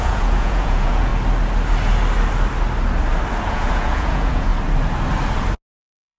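Steady outdoor background noise, a low rumble with a hiss over it, like street traffic. It cuts off abruptly to silence about five and a half seconds in.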